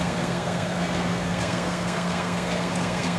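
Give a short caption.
Steady low hum of a powered-up Okuma MacTurn 350-W turning-milling centre standing idle, not cutting, with a few faint ticks.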